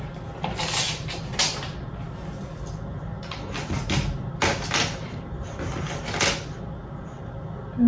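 Steel tape measure handled against a wall while a pencil marks it: a few short clicks and scrapes at irregular moments. Near the end, a short steady low hum.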